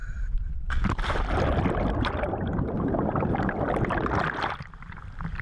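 Camera going under the surface: a splash about half a second in, then a dense rush of gurgling water and air bubbles around the submerged camera, easing off toward the end.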